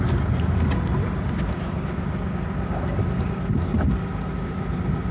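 A car's engine idling as a steady low rumble, heard from inside the cabin, with a few faint knocks about four seconds in.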